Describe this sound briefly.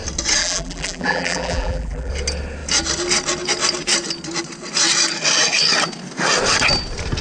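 Irregular scraping and rubbing of a wire-mesh cage trap and a metal catch pole being shifted against each other while a large trapped animal is moved into the trap.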